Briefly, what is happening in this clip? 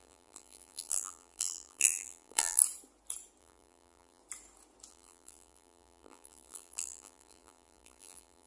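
Close-up eating sounds: irregular crisp smacks and crunches of chewing.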